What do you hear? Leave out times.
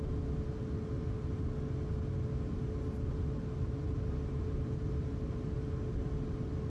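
Class 450 Desiro electric multiple unit heard from inside the passenger saloon while running.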